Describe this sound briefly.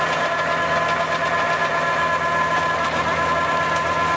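Compact tractor's engine running under load, driving a Skorpion forestry mulcher as it shreds brush and saplings, with a steady high whine over the engine noise.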